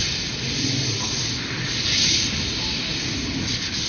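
Hudswell Clarke 0-6-0 saddle tank steam locomotive moving off slowly with its cylinder drain cocks open. Hissing steam comes in slow, uneven surges, the strongest about halfway through, over a low rumble.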